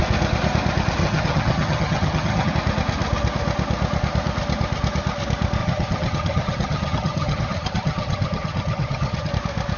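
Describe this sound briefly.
1942 John Deere Model A tractor's two-cylinder engine running steadily under load as it pulls a disc harrow.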